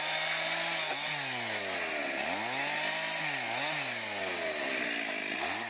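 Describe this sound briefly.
Stihl two-stroke petrol chainsaw cutting seasoned oak logs.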